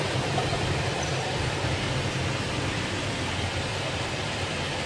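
Steady engine drone and road noise heard from inside the cab of a large vehicle on the move, with a low hum under a broad rumble.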